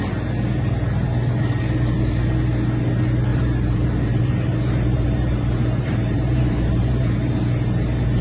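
A steady low mechanical hum, such as a kitchen fan or appliance running, with no distinct knife or cutting sounds standing out.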